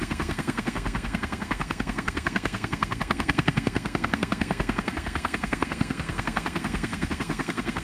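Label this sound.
rotor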